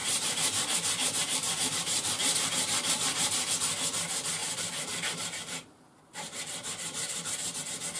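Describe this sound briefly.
Puukko knife's zero scandi grind bevel stroked back and forth on a wetted, worn abrasive grinder belt: a steady scraping rasp.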